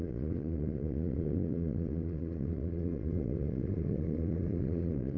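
Small motorcycle engine running steadily while riding along a street, with wind and road noise on the bike-mounted camera microphone.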